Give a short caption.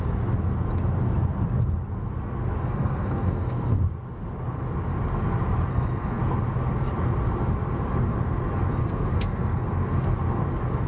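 Steady road and tyre noise inside a car cruising at highway speed.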